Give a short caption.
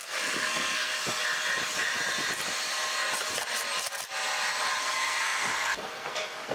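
A cordless driver runs in bursts, driving screws through brass hinges into pine.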